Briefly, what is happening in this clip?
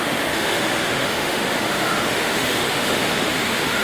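Mountain river rushing over rocks: a steady, unbroken rush of water.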